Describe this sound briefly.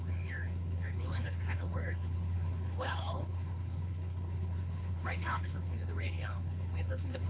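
A tractor's engine running steadily, heard inside the closed cab as a constant low drone under a woman's talking.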